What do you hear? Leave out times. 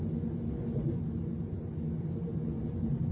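Cabin noise inside a Class 390 Pendolino electric train: a steady low rumble with a constant hum, and a few faint knocks.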